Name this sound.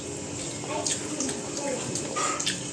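room tone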